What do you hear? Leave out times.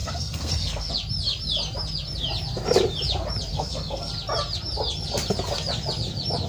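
Chicks peeping.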